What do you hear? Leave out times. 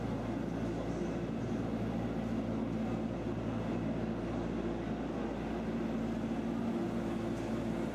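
Loud motorcycle engine sound.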